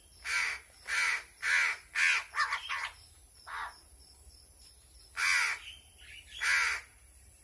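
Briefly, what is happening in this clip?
A hungry tame crow cawing loudly again and again as it is hand-fed, begging for food.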